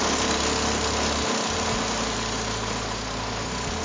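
Drill press running with a drum sander in the chuck, the sanding drum grinding against the edge of a steel block held by hand. A steady motor hum under a loud abrasive hiss that starts abruptly as the metal meets the drum.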